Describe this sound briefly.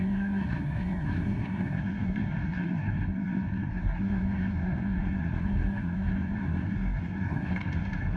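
Peugeot 205 GTi race car's four-cylinder engine under hard racing load, heard from inside its stripped cabin.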